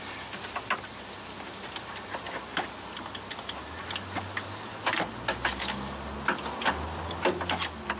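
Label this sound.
car starter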